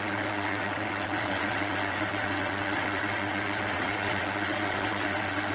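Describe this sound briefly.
Metal lathe running steadily, its chuck turning a bolt while a twist drill fed from the tailstock bores the bolt's central gallery.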